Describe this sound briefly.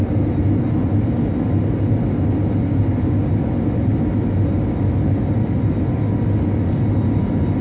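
Steady engine and airflow rumble of an Airbus A320-family jet airliner climbing after takeoff, heard inside the passenger cabin.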